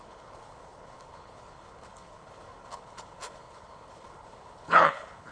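A roe deer doe gives one short bark about four and a half seconds in, the species' alarm call.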